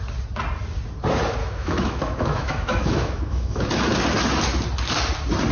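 Grocery packaging and a paper grocery bag being handled: irregular rustling and crinkling with light knocks, picking up about a second in.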